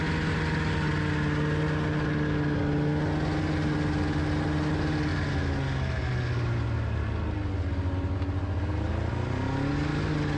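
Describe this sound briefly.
Older Arctic Cat ZR 600 snowmobile's two-stroke engine running at a steady cruise while towing an enclosed passenger sled.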